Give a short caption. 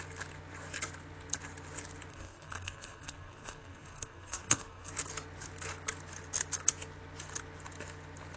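Scissors cutting a plastic cup.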